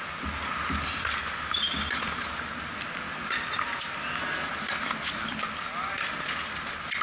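Tennis rally on a hard court: sharp pops of the ball off racket strings and off the court, about one every second or so.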